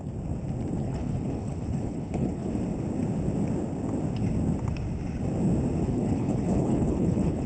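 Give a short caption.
Wind buffeting the microphone of a bike-mounted camera on a mountain bike running fast down a dirt trail, mixed with tyre and bike rattle over the ground.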